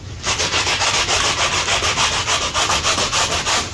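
Paintbrush scrubbing acrylic paint onto a stretched canvas in quick back-and-forth strokes, a rapid scratchy rubbing that starts about half a second in.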